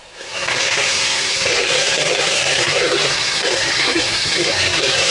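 Electric hand mixer switching on about half a second in and running steadily, its beaters whisking batter in a mixing bowl.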